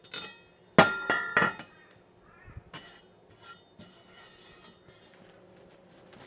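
Steel angle-iron frame clanking on a steel workbench as it is set down and shifted: one clank just after the start, then the loudest, a ringing metallic strike about half a second in followed by two quick clanks. After that, only faint handling clicks and rustling as leather welding gloves go on.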